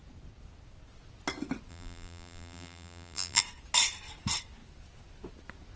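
A few light clicks and clinks of small hard objects being handled: one about one and a half seconds in, then a quick cluster of four a little past the middle.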